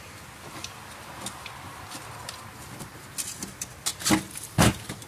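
Hands taking a lawn mower blade off its spindle and shifting the wooden block that wedged it: faint rubbing and handling noise, then two knocks about half a second apart near the end, the second sharp and the loudest.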